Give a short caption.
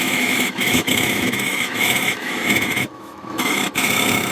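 Hand chisel cutting and scraping into wood turning on a lathe as the inside of a wooden mug is hollowed out. The scraping comes in short, repeated strokes with brief gaps.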